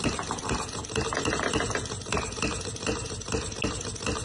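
Small homemade Lenoir gas engine built from old sewing-machine parts running, firing with a sharp pop about two to three times a second over a light mechanical clatter.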